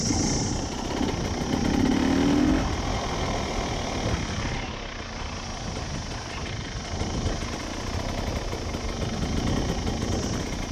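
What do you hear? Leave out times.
Dirt bike engine running while riding.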